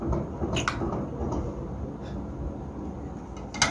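A few light clicks of a metal spoon against a plate, about three of them, spread through a quiet stretch of eating.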